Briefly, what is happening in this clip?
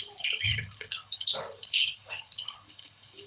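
Aloo tikkis (potato patties) shallow-frying in hot oil in a pan: irregular sizzling with many small crackling pops from the oil.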